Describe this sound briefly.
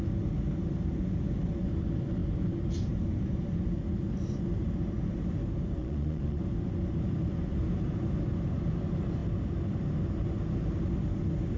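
Cabin noise inside a Boeing 747-400 on approach with flaps extended: the steady rumble of its four Rolls-Royce RB211-524 engines and the airflow.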